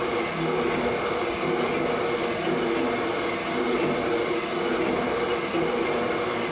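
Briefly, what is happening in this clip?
Kasto PSB 4 power hacksaw running, its motor and drive giving a steady mechanical hum.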